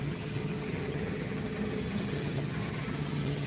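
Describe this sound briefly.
Continuous traffic noise of a motorcade driving along a rain-wet street: engines running and tyres on wet pavement as police motorcycles, a police car and black SUVs go by. The noise stays steady, with no clear rise or fall.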